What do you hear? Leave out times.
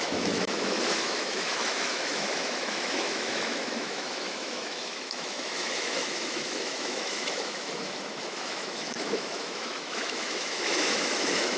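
Sea waves washing against shoreline rocks.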